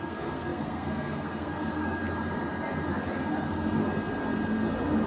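A steady low mechanical hum and rumble with a thin steady whine over it, growing louder near the end.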